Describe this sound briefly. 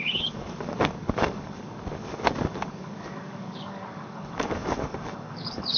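A songbird singing two quick runs of high chirping notes.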